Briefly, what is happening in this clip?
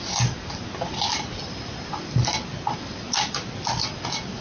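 Soft homemade glue-and-borax slime squeezed and stretched by hand, giving faint, irregular squelching clicks and pops.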